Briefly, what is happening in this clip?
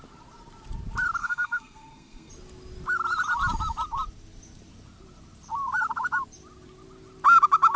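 Zebra dove (perkutut) cooing in several phrases of fast rolling coos.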